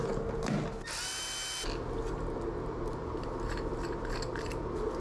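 Handling of a brass shower valve and its plastic cartridge: small clicks and knocks of the parts in gloved hands, over a steady low hum. About a second in there is a brief high-pitched whirring sound lasting under a second.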